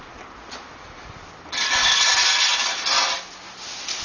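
A loud hissing noise starts suddenly about two seconds in, lasts about a second and a half, and cuts off.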